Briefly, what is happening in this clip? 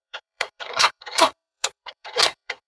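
Small magnetic balls clicking sharply as rows and strips of them are snapped into place, in quick irregular runs of clicks with short pauses between. Now and then there is a brief soft rustle of balls sliding against each other.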